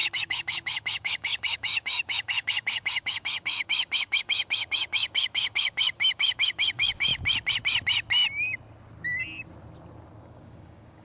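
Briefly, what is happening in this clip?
Osprey calling.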